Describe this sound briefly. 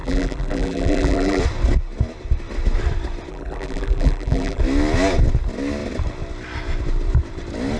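Off-road dirt bike engine, heard from on the bike, revving up and dropping back again and again as it is ridden hard over a rough trail. Frequent knocks and rattles from the bike bouncing over the bumps.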